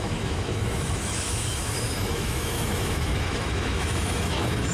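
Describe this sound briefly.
Freight train of rail tank wagons rolling past at close range: a steady heavy rumble of steel wheels on rail.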